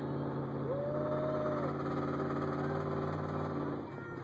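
Engine of the Grave Digger monster-truck ride vehicle running steadily under way, with a single held high note about a second in; the engine drone eases near the end.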